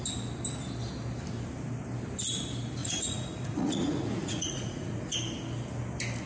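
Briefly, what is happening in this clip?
Irregular light metallic clicks and clinks, about a dozen, each with a short high ring, from a small steel key tool working a screw in the steel faceplate of a Vingcard door lock.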